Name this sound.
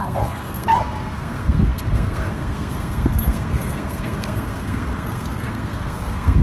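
laughter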